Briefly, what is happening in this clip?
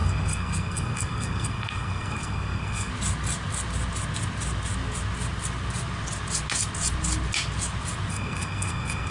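A small stiff brush scrubbing the plastic half-shell of a cordless drill's housing, making rapid scratchy strokes with the odd click of the shell being handled.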